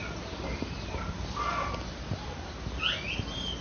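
Newborn puppy squeaking, several short, faint high-pitched cries, some rising in pitch, the clearest near the end.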